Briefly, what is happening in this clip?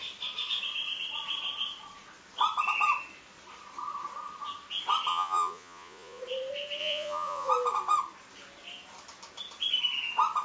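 Zebra doves (perkutut) cooing: phrases of short, quick notes repeated again and again.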